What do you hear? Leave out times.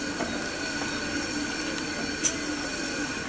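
GWR 1600 class pannier tank locomotive standing in steam.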